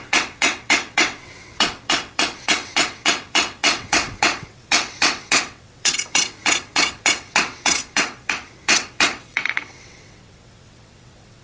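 A hand hammer strikes a hot iron bar's tapered end on an anvil in a quick steady rhythm of about three blows a second, smoothing the taper. There is a short break in the middle. The hammering stops about nine and a half seconds in, leaving only a low steady hum.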